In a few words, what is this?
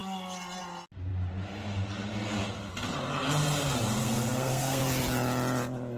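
rally car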